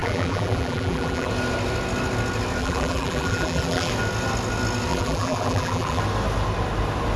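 Rottler F69A CNC machine running steadily as its boring bar cuts a valve seat housing bore in a cylinder head by circular interpolation: a constant mechanical hum with a faint high whine that fades about five seconds in.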